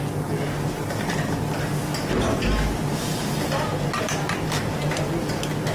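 Metal kitchenware clinking as a spoon and small stainless steel saucepans knock against a plate and a steel counter. There is a louder knock about two seconds in and scattered sharp clicks later, over a steady low hum.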